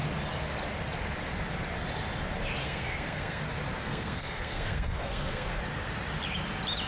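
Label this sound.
sparrow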